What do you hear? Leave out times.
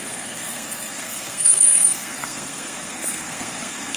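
Stopped road vehicles idling, a steady engine hum under a hiss.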